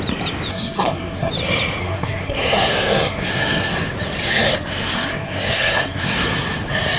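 Chickens in the background, with high little peeps early on and clucking. Through the second half come four short breathy huffs, about a second and a half apart.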